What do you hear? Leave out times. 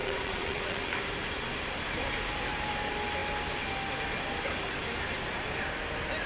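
Steady city street ambience: an even wash of traffic and crowd noise with faint voices in it.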